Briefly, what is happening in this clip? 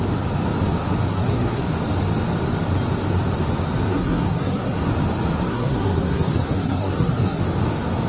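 CNC metal spinning machine running as it turns a metal bottle blank: a steady mechanical noise with thin, steady high whines.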